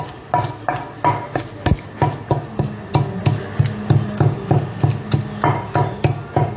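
Wooden pestle pounding green chutney in a clay mortar (kundi): a regular knocking about three times a second, each stroke a dull thud of wood on wet herb paste against terracotta.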